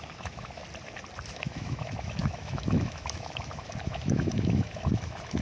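A ladle scooping thick crab curry out of a metal pot and pouring it onto a paper plate. A few irregular low, dull thumps come in the second half.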